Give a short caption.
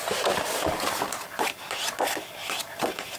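Sheets of scrapbook paper rustling and crackling as they are handled, lifted, leafed through and laid flat on a table: a run of short, irregular rustles and pats.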